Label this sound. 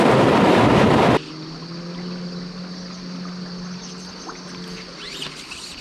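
wind noise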